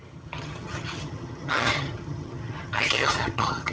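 A man's soft breathy whispers and exhalations close to the microphone, three or four short puffs, over a faint steady low hum.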